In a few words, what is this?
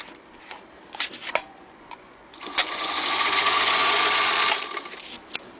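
sewing machine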